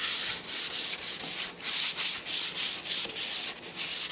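Hand-held sheet of sandpaper rubbed back and forth over a painted cabinet door, a few hissing strokes a second. It is smoothing the dried first coat of cabinet enamel before the final coat.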